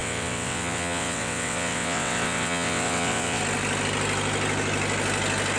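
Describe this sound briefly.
Lister HA4 four-cylinder diesel generator set running steadily, freshly started.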